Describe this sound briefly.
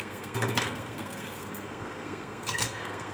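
Small metal lamp-fitting parts (screws, bracket, brass backplate) clinking and tapping as they are handled, with a couple of light clinks over a steady background hiss.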